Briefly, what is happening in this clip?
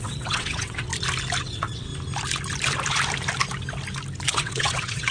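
Water pouring from a scoop and splashing in an aluminium basin as raw pork belly is rinsed and scrubbed by hand, coming in irregular bursts of sloshing and trickling.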